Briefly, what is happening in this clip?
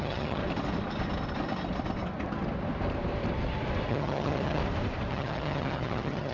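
1967 Philadelphia Toboggan Company wooden roller coaster train running at speed over its wooden track: a loud, steady rumble and rattle of the wheels and cars, mixed with wind rushing past.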